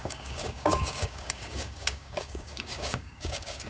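Scattered clicks, knocks and rubbing of engine-bay parts being handled as the air box is pulled out, with one sharp knock about a second in.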